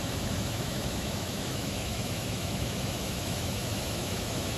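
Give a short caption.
Water pouring over a low river weir, a steady, even rushing hiss.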